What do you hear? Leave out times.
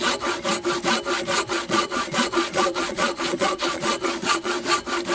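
Silky BigBoy 360 mm coarse-tooth folding pull saw cutting into a thick wooden log, with steady, rapid back-and-forth strokes.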